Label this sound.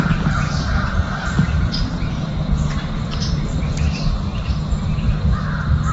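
crow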